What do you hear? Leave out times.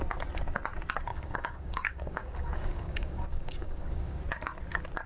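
Close-miked eating sounds: wet chewing and mouth clicks over a soft dessert, with a metal utensil scraping and clicking against a glass cup.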